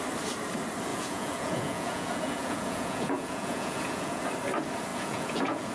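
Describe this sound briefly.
Cut raw potato sticks being tossed and mixed by hand in a steel bowl, with many small clicks and rustles, over a steady hiss.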